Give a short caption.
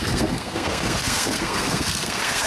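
Feet wading and splashing through shallow seawater, with gusts of wind buffeting the microphone.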